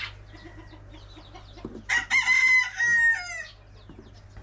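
A rooster crows once, starting about two seconds in and lasting about a second and a half, its pitch falling at the end. Other chickens cluck faintly around it.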